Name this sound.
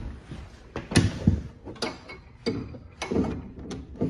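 hand tools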